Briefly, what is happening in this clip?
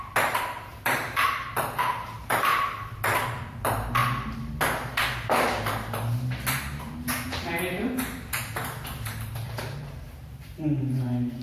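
A table tennis rally.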